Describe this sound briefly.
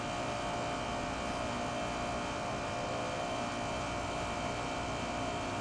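R-22 heat pump outdoor unit's compressor running with a steady hum while the outdoor fan stays stopped, held off by a mild weather switch to keep head pressure down in heat mode.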